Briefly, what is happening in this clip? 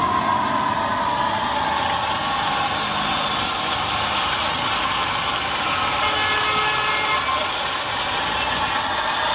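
Steady street traffic noise, with vehicle engines running.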